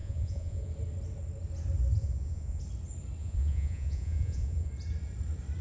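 Outdoor ambience: a low rumble on the microphone, with scattered faint, short, high chirps throughout and a faint steady hum that fades out about two and a half seconds in.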